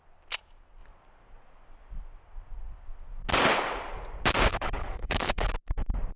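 Llama Max-1 .38 Super pistol: a sharp metallic click about half a second in, then shots from about three and a half seconds in, two about a second apart followed by more.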